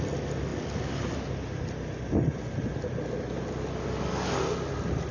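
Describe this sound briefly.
Motorcycle engine running steadily under way, with wind rushing on the microphone and road noise.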